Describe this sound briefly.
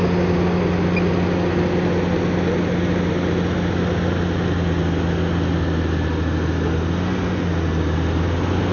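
Diesel engine of heavy earthmoving equipment running steadily under work.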